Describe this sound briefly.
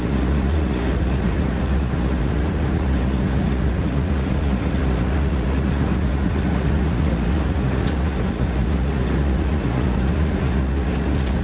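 JNR KiHa 47 diesel railcar's engine idling steadily while the car stands at a station, heard from inside the cabin as a constant low rumble.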